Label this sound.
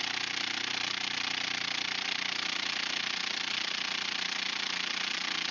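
impact wrench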